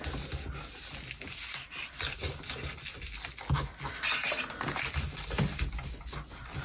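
Sheet of paper rustling and rubbing under the hands as it is pressed down over a glued card tag and shifted about, with small crackles of paper on paper.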